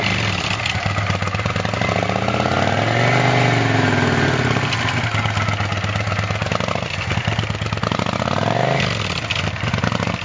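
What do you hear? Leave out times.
Stock Kawasaki Vulcan 800 V-twin running through its original baffled exhaust, revved up and down repeatedly so the engine note rises and falls again and again.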